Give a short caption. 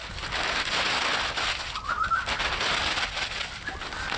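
Sheets of newspaper being crumpled and scrunched by hand into balls.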